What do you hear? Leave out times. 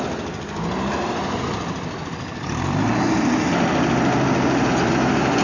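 JCB 3DX backhoe loader's diesel engine running at high revs while the backhoe digs.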